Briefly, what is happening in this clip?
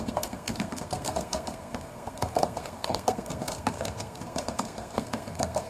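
Computer keyboard being typed.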